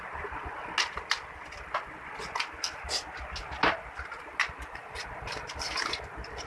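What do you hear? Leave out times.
Small hand scissors snipping through a paper sheet, with irregular sharp snips and paper rustling.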